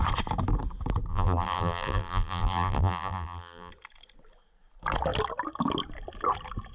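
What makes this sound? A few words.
water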